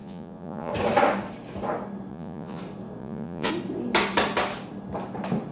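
Kitchen clatter as cookware is handled: a soft knock about a second in, then a quick run of sharp clacks around four seconds in, over a steady low hum.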